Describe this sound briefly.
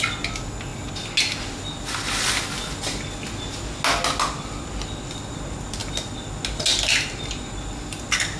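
Chicken eggs being cracked into a bowl one after another.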